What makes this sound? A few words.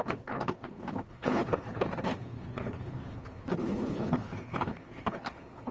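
printer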